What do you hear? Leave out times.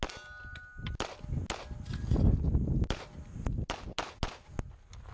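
CZ75 Shadow pistol fired rapidly, in quick strings of two or three shots separated by short pauses, dozens of shots in all. A low rumble sounds between the strings.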